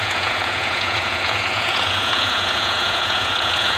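Beef tapa strips sizzling as they fry in oil in a stainless steel pan: a steady hiss with small crackles, and a low steady hum underneath.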